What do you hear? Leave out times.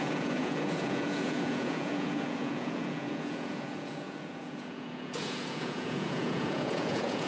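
Madrid Metro train running alongside an underground platform: a steady rumble of wheels and motors with a few steady tones and a light wheel squeal.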